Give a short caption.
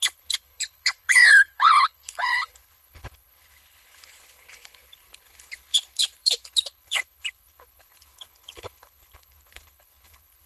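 Animal calls in three runs. Each run is a quick series of short clucks, and the first two build to two or three louder, longer calls that fall in pitch, like a cackle.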